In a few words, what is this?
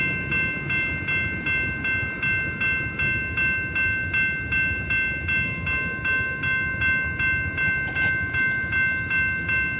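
freight train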